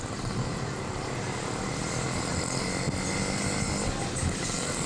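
Steady road traffic noise, with vehicle engines running and no single event standing out.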